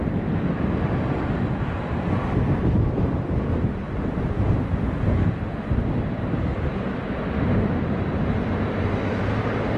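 Steady rumble of a Lufthansa Airbus A380's four Rolls-Royce Trent 900 engines as the airliner rolls out down the runway after landing, mixed with strong wind buffeting the microphone.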